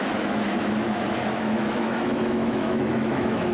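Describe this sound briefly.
Several hobby stock race cars' V8 engines running hard on a dirt oval, a continuous loud engine note whose pitch drifts up and down as the cars lift and accelerate around the track.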